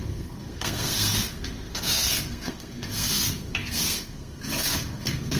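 Soil and dry leaves scraped and rustled into a potted plant: about five hissy strokes roughly a second apart, then a sharp knock near the end.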